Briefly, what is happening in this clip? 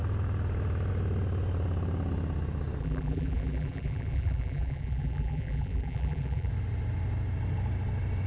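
Harley-Davidson Milwaukee-Eight V-twin motorcycle engine running steadily under way, its note rising and falling a little with the throttle.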